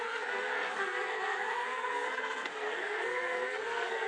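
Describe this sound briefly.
Several crosscart engines running at once, their pitches rising and falling and overlapping as the carts accelerate and ease off through the bends of a dirt track.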